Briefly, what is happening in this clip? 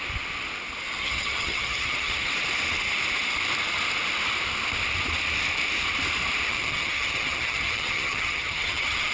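River water rushing through whitewater riffles, a steady hiss-and-rush heard from a kayaker's helmet camera.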